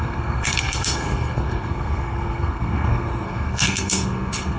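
Wire strippers clicking as the insulation is stripped off thin LED-strip wires: two short clusters of sharp clicks, about a second in and again near four seconds.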